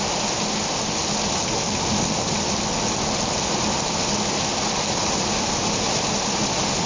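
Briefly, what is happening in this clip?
Rain falling steadily, a dense even hiss with no break.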